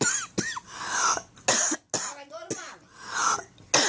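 A person coughing several times in short bursts, with a couple of brief high-pitched voice sounds near the start.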